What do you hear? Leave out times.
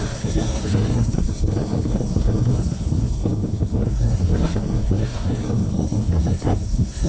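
Align T-Rex 450 Pro electric RC helicopter flying aerobatic 3D manoeuvres: a high motor-and-rotor whine that shifts a little as it moves. Strong wind rumbles on the microphone.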